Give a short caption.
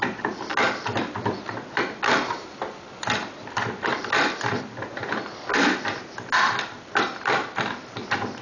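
Irregular metallic clicks and taps from a lock-picking and decoding tool being worked in an Auno 6+6 lever safe lock, its levers and tool moving inside the lock; a few sharp clicks stand out above the steady run of small ones.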